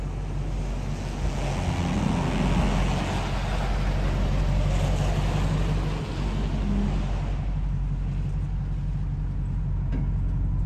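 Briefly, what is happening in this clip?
A V8 pickup truck's engine running at a low, steady drone while being driven, with road and wind noise swelling and fading several times.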